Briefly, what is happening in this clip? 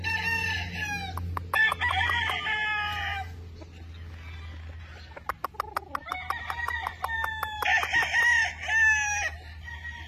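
Gamecocks crowing over and over, one long crow after another from several birds, with bursts of rapid clicking between some of the crows.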